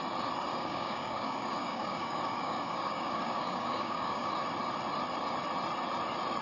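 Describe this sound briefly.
Small handheld gas torch burning with a steady hiss, its blue flame played over a welding lead.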